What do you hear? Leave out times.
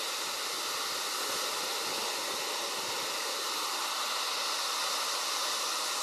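Steady rushing and splashing of a thin waterfall pouring onto rock and into a pool.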